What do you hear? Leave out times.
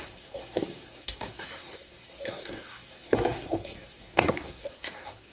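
Kitchen clatter: dishes and utensils knocking and clinking now and then, with water running from a tap for a stretch.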